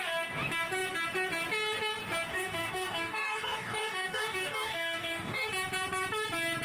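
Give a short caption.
Basuri telolet multi-tone horn on a tour bus playing a fast tune of stepped notes.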